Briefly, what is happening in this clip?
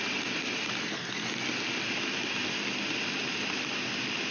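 Countertop blender motor running hard on a thick smoothie of fruit and ice, with a steady high whine.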